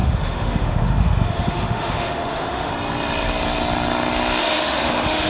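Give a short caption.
The propeller engine of a large radio-controlled model airplane drones steadily in flight, its pitch repeatedly rising and falling as the plane manoeuvres and passes.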